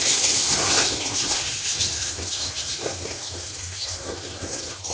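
Water running from a handheld bathroom shower, a steady hiss that drops off after about a second and dwindles away. A short knock near the end.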